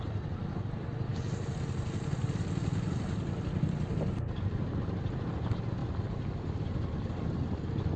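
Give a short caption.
Motorcycle engine running steadily at low road speed on a rough dirt road, heard from on board the moving bike.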